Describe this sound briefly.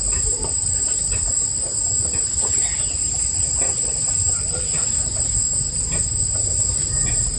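Steady, high-pitched insect chorus of crickets or similar insects.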